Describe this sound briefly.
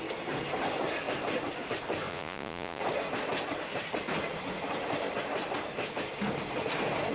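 Diesel-hauled container freight train passing close by: the locomotive's engine drone grows louder as it nears and goes past.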